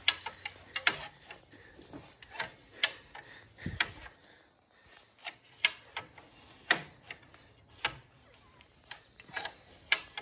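Come-along ratchet clicking as its lever is pumped, a sharp click every half second to second with a short pause about halfway through, one duller thump about three and a half seconds in. The come-along is winching a manure spreader's broken webbing chain back into line.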